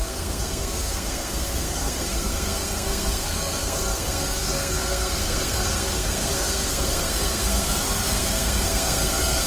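Steady, loud low rumble with a droning hum and hiss over it, growing slightly louder toward the end.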